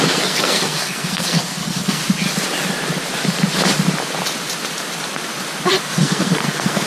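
Chunks of snow thrown onto the thin ice of a frozen lake, landing with a few scattered sharp clicks and knocks.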